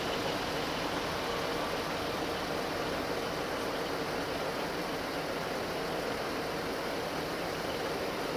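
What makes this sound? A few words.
diesel train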